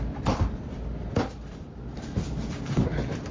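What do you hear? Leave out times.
Cardboard box being handled and opened, its wire strapping cut with side cutters.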